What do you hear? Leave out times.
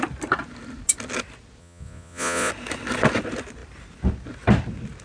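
Clear plastic wrapping around a package of baby clothes being torn open and crinkled by hand.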